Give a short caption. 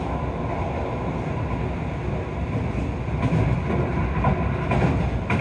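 Keio 5000 series electric train running, heard from inside the passenger car: a steady low rumble of wheels on rail with irregular clicks over rail joints.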